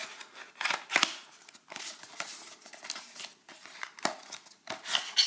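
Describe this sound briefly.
A small cardboard battery box being handled and opened: a paper sleeve scraping as it slides off a white cardboard insert.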